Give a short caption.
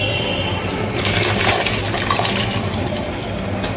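Soaked rice and toor dal tipped into boiling salted water in a pressure cooker.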